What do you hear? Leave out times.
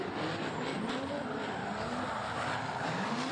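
Drift car's engine revving, its pitch rising and falling over and over, under a dense hiss of tyres sliding and squealing.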